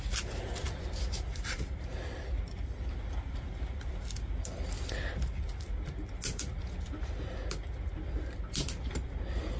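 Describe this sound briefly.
Hand tools working the nickel connector strips of an 18650 lithium-ion battery pack to free the faulty cells: small scattered clicks and scrapes.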